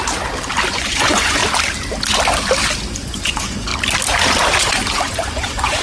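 Shallow stream water sloshing and trickling around wading feet, with a few small sharp clicks and knocks, the sharpest a little past four and a half seconds in.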